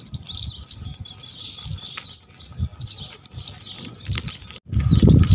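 Wood fire burning in a pit in the ground, with faint scattered crackles and pops. About four and a half seconds in, after a sudden break, a loud, irregular low rumbling noise cuts in.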